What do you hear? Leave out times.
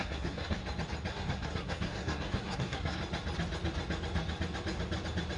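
Steam road roller approaching at walking pace, its engine's exhaust beating steadily and growing louder as it nears.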